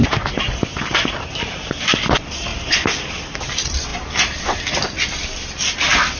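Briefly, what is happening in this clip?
Scattered light taps and scuffs of slippered footsteps on a stone tile floor, with a couple of brief rustles.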